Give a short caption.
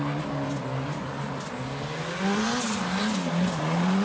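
BMW E36 drift car sliding in circles: the engine is revved up and down again and again at high revs while the rear tyres squeal as they break loose and spin.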